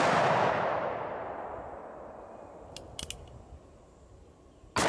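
A .357 Magnum single-action revolver with a short 4.75-inch barrel fired twice, about five seconds apart, each shot followed by an echo that fades away over about three seconds. A few short clicks about three seconds in, as the hammer is cocked for the next shot.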